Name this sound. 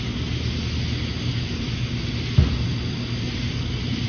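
ambience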